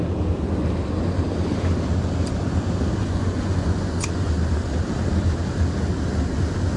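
Steady rushing noise of water pouring over a small weir, mixed with a low wind rumble on the microphone. Two faint ticks sound about two and a half and four seconds in.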